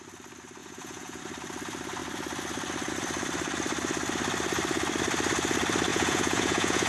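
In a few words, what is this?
diesel generator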